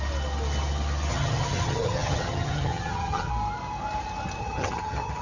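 Fire truck siren wailing: its tone falls, then rises again about one and a half seconds in and holds high, while a second siren yelps rapidly at a higher pitch behind it. A diesel engine runs low underneath, heard from the truck's cab, and fades about three and a half seconds in.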